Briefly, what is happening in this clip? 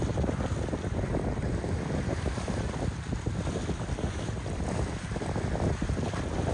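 Wind buffeting the microphone in uneven gusts, over the wash of waves and surf.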